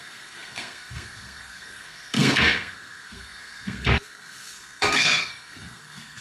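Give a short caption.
Kitchen handling noises.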